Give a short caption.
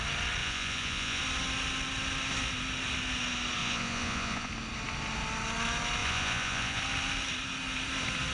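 Kawasaki Z750's inline-four engine under way.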